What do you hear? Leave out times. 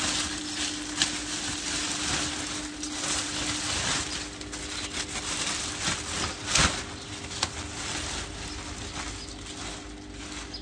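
Dry garden clippings rustling and crackling as they are pushed by hand into a black plastic rubbish bag, with the plastic crinkling.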